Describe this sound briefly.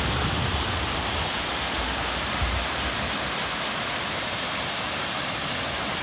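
Steady rush of the Katsura River in flood, swollen with muddy water after heavy rain and running fast past the bridge.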